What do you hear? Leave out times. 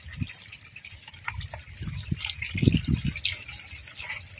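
Muddy water trickling and dripping over a bamboo screen into a basket of small fish, with small splashes throughout. Dull wet squelches of hands working mud.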